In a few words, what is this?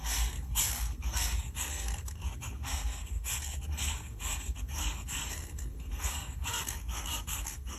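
marker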